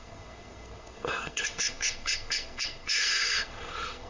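A run of light computer mouse clicks, about four a second, followed near the end by a short breathy hiss.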